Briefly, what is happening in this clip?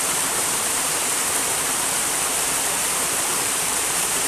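A small wild mountain stream rushing steadily: an even, hissing wash of water with no clear beat.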